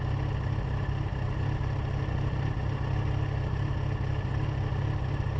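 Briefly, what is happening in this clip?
Yamaha FZ1 inline-four with an aftermarket LeoVince GP-style exhaust idling steadily.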